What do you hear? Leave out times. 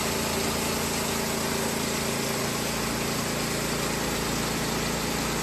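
Gas engine of a Woodland Mills HM122 portable bandsaw mill running steadily under load as its band blade saws lengthwise through a log.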